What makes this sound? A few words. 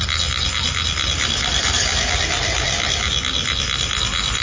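chak-pur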